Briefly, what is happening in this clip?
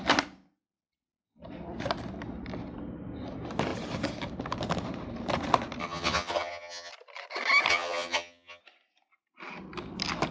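Cardboard packaging being opened and handled: rustling, scraping and sharp clicks as the box flaps are opened and the inner tray is slid out, in several stretches broken by short silences.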